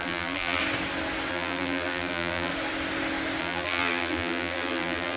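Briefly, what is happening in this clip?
A steady machine hum.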